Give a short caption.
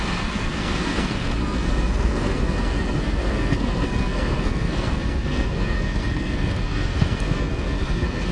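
Train running: a steady rumble with scattered clacks, typical of wheels passing over rail joints.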